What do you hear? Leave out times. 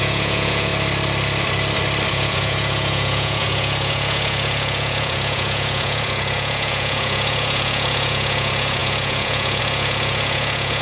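Turbocharged Mazda RX-7 rotary engine, freshly installed with a GT35R turbo, idling steadily.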